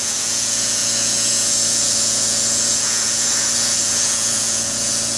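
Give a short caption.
Compressed-air blow gun hissing steadily as its jet is played along the outside of a welded steel seam, blowing air through any pinholes in the weld.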